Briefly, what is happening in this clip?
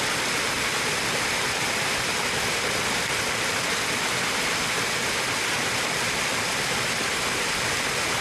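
Water pouring down a stepped stone waterfall and splashing into a pond: a steady rushing sound that doesn't let up.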